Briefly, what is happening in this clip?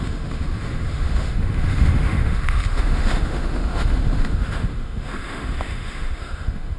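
Snowboard sliding and carving over packed snow: a continuous scraping hiss that swells and eases several times with the turns, over a steady low rumble of wind on the microphone.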